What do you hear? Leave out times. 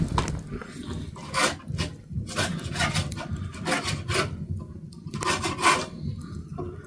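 Irregular rubbing and scraping strokes.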